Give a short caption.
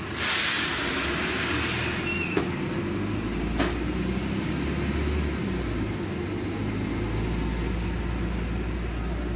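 Mercedes-Benz OH1621L city bus's rear-mounted OM-924 LA four-cylinder diesel running under way through its free-flow exhaust ('escape libre'), heard from inside the cabin, its low drone shifting as the bus pulls.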